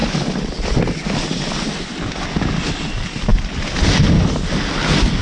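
Steady rush of wind noise on the microphone, with a few soft thumps and crunches about a second in and around three and a half seconds in from boots shifting on snow-covered ice.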